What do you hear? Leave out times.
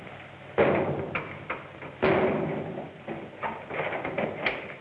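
Scuffling, bumps and irregular thuds of a hand-to-hand struggle in the dark.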